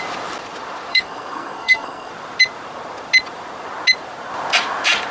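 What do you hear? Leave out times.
Radio-control gear of an electric RC plane beeping while its receiver binds to the transmitter.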